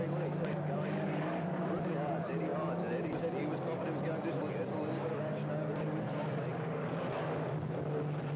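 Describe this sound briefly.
Engines of a pack of saloon race cars running together at racing speed: a steady drone of many overlapping engine notes.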